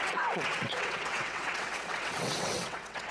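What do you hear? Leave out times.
Congregation applauding.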